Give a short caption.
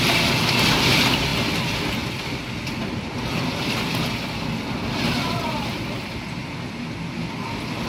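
Typhoon wind and heavy rain heard from behind a window as a steady rushing noise.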